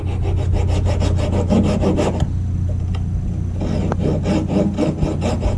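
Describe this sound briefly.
Hacksaw cutting through a wooden axe wedge in quick, repeated back-and-forth strokes, shortening the wedge to fit the axe head's eye.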